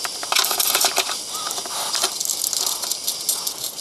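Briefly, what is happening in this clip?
Scattered faint clicks and light rattling of a plastic 12-volt car plug being handled as its tip cap is fitted and the plug body turned over in the fingers.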